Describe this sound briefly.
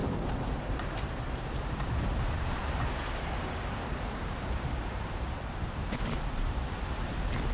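Steady rush of wind on the microphone and wet-road noise from a bicycle ridden in the rain.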